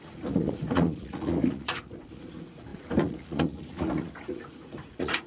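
A gill net being hauled by hand over the side of a metal boat: irregular knocks and clatters against the hull, with rustling between them.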